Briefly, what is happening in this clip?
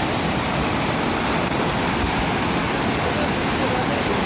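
A shallow mountain river rushing over rocks and through rapids, a steady water rush.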